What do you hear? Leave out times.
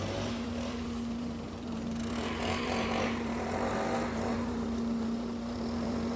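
Engine-driven leaf vacuum running steadily, its fan sucking dry leaves up through a large flexible hose, with a constant hum.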